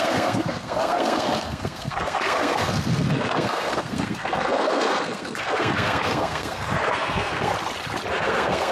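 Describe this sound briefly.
Shallow muddy water splashing and sloshing around a person's legs as he wades, with tall rushes swishing against him.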